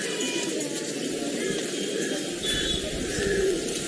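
Pigeons cooing, with a few short high bird chirps, over the steady murmur of an open square.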